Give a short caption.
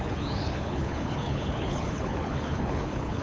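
Steady outdoor background noise with scattered short, high, upward-flicking bird chirps, often in little groups of two to four.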